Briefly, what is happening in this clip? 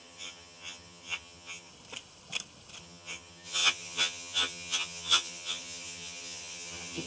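Lamb pieces and chopped onions frying in oil in a metal pot, sizzling steadily, while a wooden spoon stirs and knocks against the pot.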